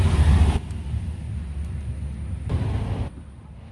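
Passing road traffic: a low rumble of vehicles that drops off sharply about a second in, swells again briefly near the end, then falls quieter.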